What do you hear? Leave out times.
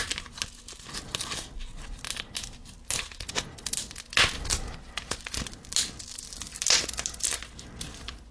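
Crinkling and tearing of the clear plastic packaging on a lollipop-and-sherbet-powder candy cup as it is picked open by hand: scattered crackles and clicks.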